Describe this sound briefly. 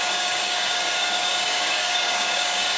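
Electric hand mixer running steadily with a constant whine, its beaters whipping instant cappuccino, sugar and hot water into dalgona foam in a small glass.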